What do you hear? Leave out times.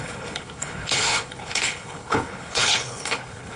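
A power drill boring into the underside of a Husqvarna TR650 motorcycle swingarm.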